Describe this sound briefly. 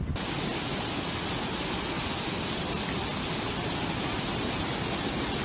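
Steady rush of a flood-swollen river torrent, an even hiss of fast-moving water.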